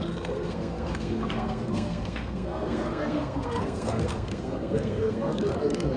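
Indistinct voices of people talking, with scattered light clicks and crinkles of plastic packaging being handled.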